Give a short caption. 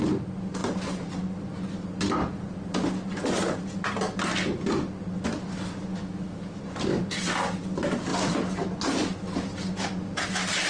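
Hands handling small replacement UPS batteries and their cardboard box: irregular knocks and clicks.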